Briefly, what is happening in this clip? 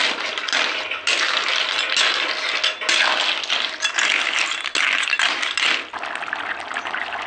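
Water snails in their shells bubbling and sizzling in curry gravy in a wok.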